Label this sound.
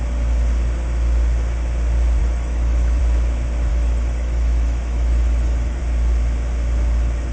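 machine hum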